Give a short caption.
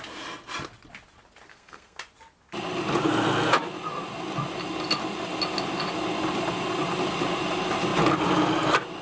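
Metal clicks of a drill press chuck being handled.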